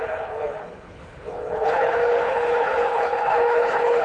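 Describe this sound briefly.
Two long blasts on a Victorian Railways R class Hudson steam locomotive's whistle, each sounding several steady notes together.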